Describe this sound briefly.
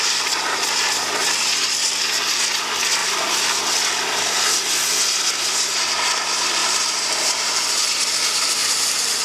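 Hot-water pressure washer's zero-degree jet blasting caked mud and grease off a steel excavator track: a loud, steady hiss and spatter. The washer's 14 hp Kohler gasoline engine runs steadily underneath.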